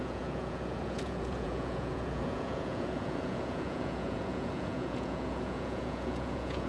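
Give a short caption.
JCB 3DX Super backhoe loader's diesel engine running steadily under load as the machine works its backhoe arm and moves, with a few light clicks.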